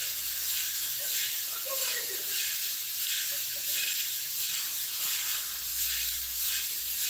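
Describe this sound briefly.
Farfalle pasta in a creamy sauce being stirred in a pan over the heat while it cooks: faint, repeated soft scrapes of the spoon over a low steady hiss.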